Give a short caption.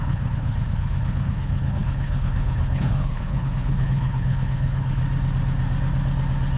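Motorcycle engine running steadily at low revs.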